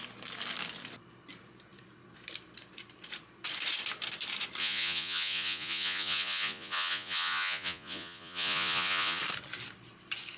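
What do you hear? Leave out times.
Plastic food bags crinkling and rustling in irregular bursts as shredded cheese is poured from a bulk bag and packed into smaller bags.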